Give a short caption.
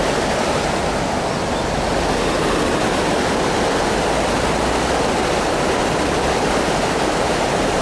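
Steady rush of creek water tumbling over a shallow riffle.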